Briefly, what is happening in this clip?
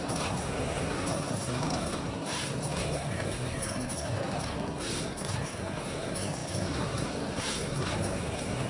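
ITALPACK PACK25 flour packing machine running, filling 1 kg and 2 kg paper bags: a steady mechanical hum from its rotary bagging carousel.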